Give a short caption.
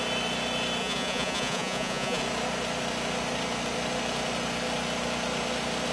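An engine running steadily: a constant hum with an even hiss, unchanging throughout.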